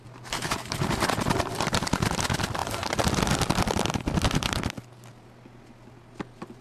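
Dry granular ingredients poured into a stainless-steel pan, making a loud dense crackling rustle for about four and a half seconds that stops abruptly. After that it goes quieter, with a few light ticks.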